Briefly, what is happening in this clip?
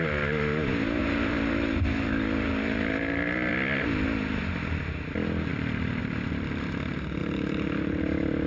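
Trail bike engine running under way, its pitch rising and falling repeatedly as the throttle opens and closes, heard from a handlebar-mounted camera.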